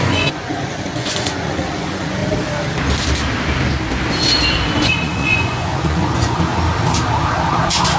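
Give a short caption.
Sheet-metal workshop noise from steel water-heater tank fabrication.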